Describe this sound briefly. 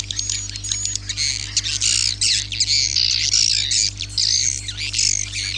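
Recorded swiftlet roosting calls, the 'suara inap' lure sound played in swiftlet houses to coax edible-nest swiftlets to stay overnight.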